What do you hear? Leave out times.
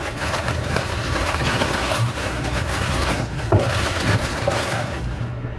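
Kitchen clatter: irregular knocks and clinks of a knife on a cutting board and a ceramic bowl handled in a stainless-steel sink.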